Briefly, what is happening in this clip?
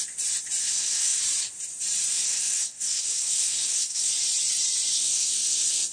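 Aerosol baking spray (the kind with flour in it) hissing from the can as a glass baking dish is coated.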